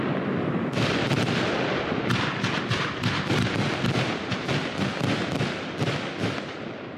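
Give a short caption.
Riakeo "Wollust" compound firework cake (102 shots of 25 mm calibre) firing in a continuous barrage of launches and bursts, with rapid crackling after the bursts.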